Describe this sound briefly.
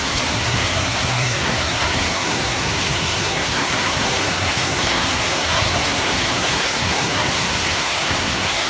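Heavy rain falling, an even, steady hiss.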